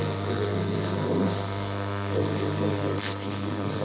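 Steady electrical mains hum in the recording, with a single sharp click about three seconds in.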